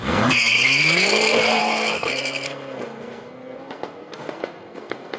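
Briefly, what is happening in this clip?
Modified cars pulling away, engines blipping up and down with a rapid crackle from the exhausts.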